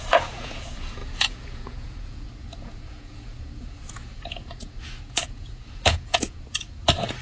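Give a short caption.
Scattered light clicks and small scrapes of a retractable utility knife blade being worked along the seam of a leather-look card box case, with the case handled between cuts.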